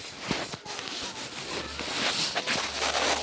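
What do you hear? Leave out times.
Rustling and light knocks.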